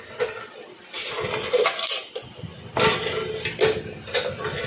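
Light metallic clicks and scraping from small metal parts inside a rice cooker's base being handled with a tool, about one click a second.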